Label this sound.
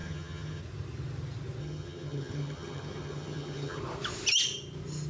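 monkey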